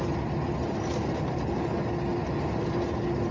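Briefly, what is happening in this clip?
A moving road vehicle's engine and tyre noise on asphalt, running steadily without letting up, with a constant hum.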